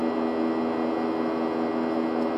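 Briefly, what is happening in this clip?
Boeing 737 jet engines heard inside the cabin during the climb after takeoff: a steady drone with a strong low hum and several steady tones above it.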